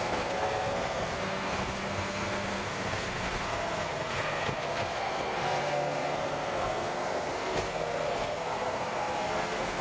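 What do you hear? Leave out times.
Spec Miata race car's four-cylinder engine running hard on track, heard from inside the car. The engine note rises and falls as the revs change, over a steady rush of noise.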